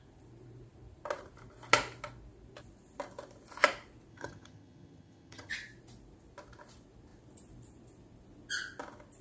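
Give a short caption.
Cockatiel pecking and prying at the plastic lid of a peanut can, making irregular sharp taps and clicks, with short chirps now and then.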